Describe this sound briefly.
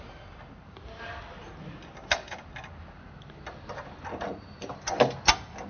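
Scattered sharp metallic clicks and taps as a stainless steel bolt, washer and self-locking nut are fitted by hand into an aluminum bracket.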